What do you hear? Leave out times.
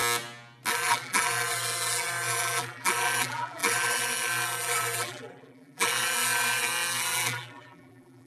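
A PEQD-200E dot peen marking machine's stylus hammering rapidly into a carbon steel plate, making a loud, steady-pitched buzz.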